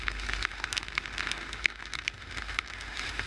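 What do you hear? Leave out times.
Kart engine heard from an onboard camera on a wet track, its faint note rising several times as it accelerates, under a constant hiss and crackle of water spray and rain and a low wind rumble on the microphone.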